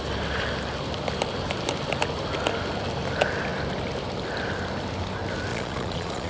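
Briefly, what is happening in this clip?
Water gurgling and sloshing.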